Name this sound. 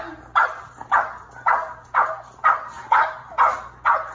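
dog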